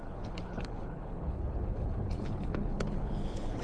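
Steady low rumble of wind on the microphone over water splashing at the river's edge, with a few faint clicks.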